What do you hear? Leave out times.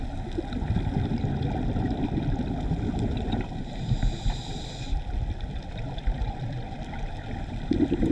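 Scuba diver breathing through a regulator underwater.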